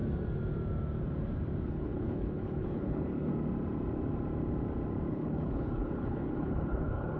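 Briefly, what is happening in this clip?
Yamaha 700-class ATV's single-cylinder engine running at a steady cruising speed, with tyre and wind noise on a gravel road.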